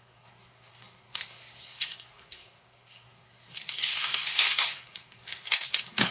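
Small plastic bags of diamond-painting drills crinkling as they are handled: a few short rustles and clicks, then a longer, louder crinkle about three and a half seconds in, followed by more scattered crackles.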